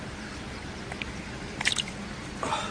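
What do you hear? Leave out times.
Small wet splashes and squishes as a bream is handled in shallow water at the shore for release; faint, with a few short splashes.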